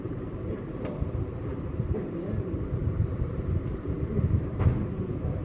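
A few sharp clicks of plastic laptop casing being handled, one about a second in and one near the end, over a steady low rumble.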